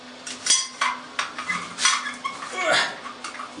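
Chrome-plated shower-rail wall bracket clicking and clinking as it is handled and pushed onto its wall fixing against the tiles: a string of sharp, irregular metallic clicks and knocks.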